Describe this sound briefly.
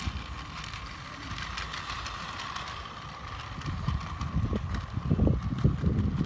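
Plarail toy train's small electric motor running with a steady whine as the train circles its plastic track, with scattered clicks and intermittent low rumbles.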